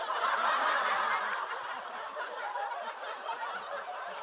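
Studio audience laughing at a punchline. The laughter swells up right away, is loudest within the first second or so, then eases a little and carries on.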